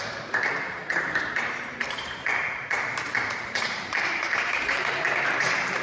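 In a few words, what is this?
table tennis ball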